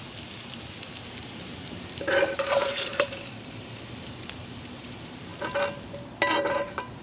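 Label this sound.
frying food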